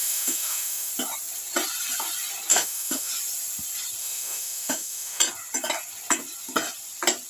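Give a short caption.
A metal spoon scrapes and taps against a pan, stirring a sizzling mixture of ground spinach and potatoes.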